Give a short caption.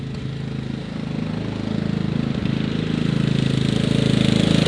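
Ariens riding mower's 17.5 hp Briggs & Stratton engine running, now that a new carburetor has cured its cranks-but-won't-start fault.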